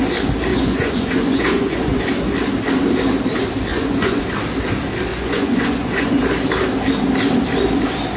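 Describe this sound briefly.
Hand-milking a cow: milk squirting in repeated spurts into a steel pail, with small birds chirping in the background.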